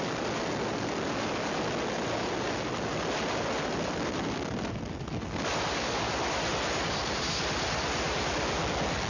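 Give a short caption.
Freefall airstream rushing over a skydiving camera's microphone.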